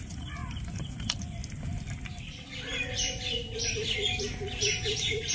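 Small birds chirping, the chirps sparse at first and coming thick and fast from about halfway through, over a lower wavering note.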